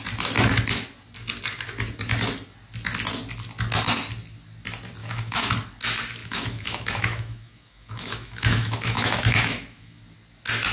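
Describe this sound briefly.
Typing on a computer keyboard in quick bursts of keystrokes with short pauses, ending in a few separate key presses.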